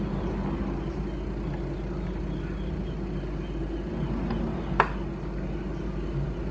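Two sharp clicks about four and a half seconds in, half a second apart, the second louder: metal tweezers clicking against the laptop keyboard's F10 key and its membrane. A steady low hum runs underneath.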